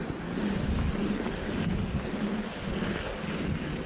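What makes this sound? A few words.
wind noise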